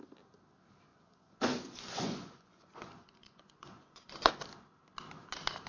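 Small cardboard box of trading cards being handled and opened: a scraping rustle about one and a half seconds in, then scattered small clicks and rustles with one sharp click near the middle.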